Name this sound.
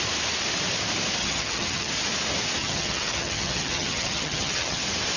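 waterfall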